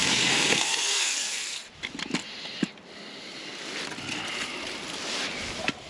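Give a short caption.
Saker Mini cordless electric chainsaw with a 4-inch bar cutting through branches.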